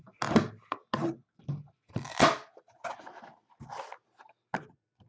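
Hands breaking the seal on a box of National Treasures football cards and sliding it open: a string of short rips, scrapes and knocks of cardboard, the loudest about two and a half seconds in.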